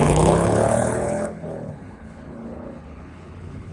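A car accelerating hard away, its engine loud at the start and then dropping off about one and a half seconds in as it pulls away, leaving a faint engine rumble.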